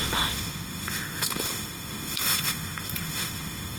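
Light clicks and taps of fired .223 brass cases being handled, with one sharp click a little past halfway.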